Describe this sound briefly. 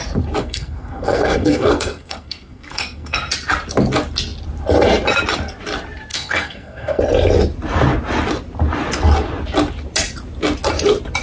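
Close-miked eating of noodle soup: chopsticks clicking against a glass bowl among irregular short bursts of slurping and mouth sounds, with sips of broth drunk straight from the bowl.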